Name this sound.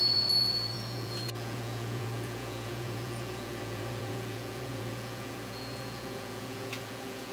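wind chime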